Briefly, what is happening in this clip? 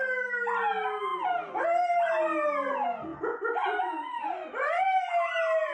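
A man and a brown toy poodle howling together: a long series of drawn-out howls, each one sliding down in pitch.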